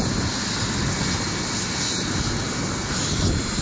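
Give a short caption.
Helicopter running on the ground with its rotors turning: a steady, loud rotor and turbine noise with a steady high whine above it.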